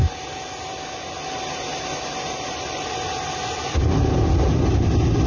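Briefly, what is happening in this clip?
Jet engine of a jet-powered buggy running: a steady rushing roar with a thin whine.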